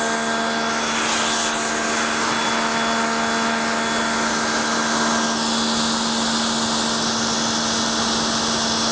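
Motoyama 650-watt electric pressure washer running with a steady hum, its wide spray jet hissing against a motor scooter's bodywork.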